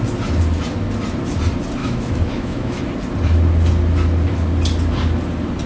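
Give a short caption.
Mealtime eating sounds.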